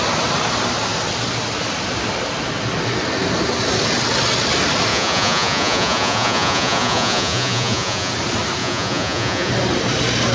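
Several postwar Lionel O-gauge electric toy trains running on a layout: a steady rumble of wheels on three-rail tubular track, with a low hum underneath.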